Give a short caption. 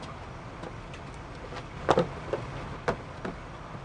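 Steady outdoor background noise, like distant traffic.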